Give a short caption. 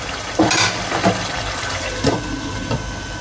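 Metal slotted spoon stirring and scraping thick chicken curry in a kadai over a faint sizzle.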